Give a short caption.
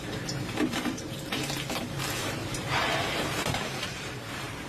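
Scraping and knocking as baked flatbreads are pried off the hot inner wall of a pit tandoor with a metal scraper and lifted out.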